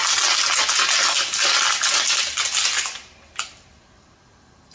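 Sesame seeds rattling in a shaker container as they are shaken out, a fast dense rattle for about three seconds that then stops, followed by two single clicks.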